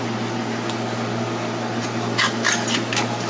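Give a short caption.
Filleting knife cutting along a cod's backbone, with sharp crunching clicks as the blade passes through the bones.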